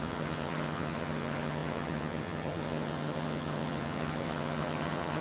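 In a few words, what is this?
ocean waves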